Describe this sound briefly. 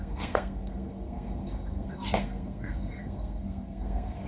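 Small plastic dominoes clicking against each other as they are picked up and stacked one at a time.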